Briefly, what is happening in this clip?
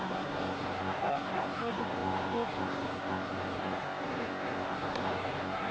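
Steady, even rushing outdoor noise.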